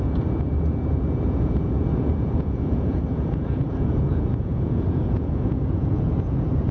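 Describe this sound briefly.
Airbus A320 cabin noise on the descent to land: a steady, deep rumble of engines and rushing air heard inside the cabin.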